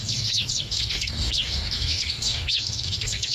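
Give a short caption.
Ciblek (bar-winged prinia) singing a long, rapid, high-pitched run of chirps and trills.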